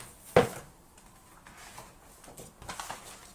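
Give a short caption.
Small handling sounds of someone working at a desk.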